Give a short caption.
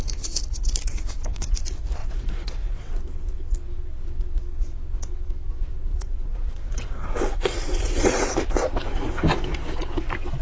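Shell of a large cooked red prawn being cracked and peeled apart by hand close to the microphone: crackling and tearing.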